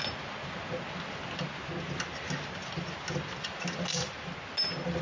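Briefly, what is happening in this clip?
Irregular metal clicks and knocks from a GM SI-series alternator's housing being handled and turned in the hands.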